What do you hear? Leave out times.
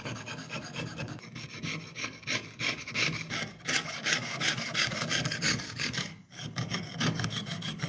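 Jeweler's saw cutting through thin engraved metal sheet, a rapid, steady rasping of fine back-and-forth strokes as the blade pierces out the background of the design.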